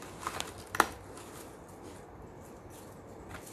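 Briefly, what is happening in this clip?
Crinkle-cut shredded paper filler rustling faintly as hands dig through it in a wicker basket, with scattered light clicks and taps from handling.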